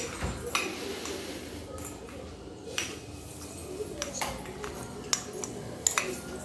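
A plastic spoon stirring soaked peanuts, grated coconut and chopped dates in a small stainless-steel bowl: scattered light clicks and clinks of spoon and nuts against the steel.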